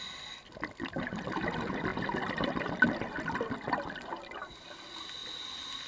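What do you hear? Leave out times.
Scuba diver breathing through a regulator, heard underwater.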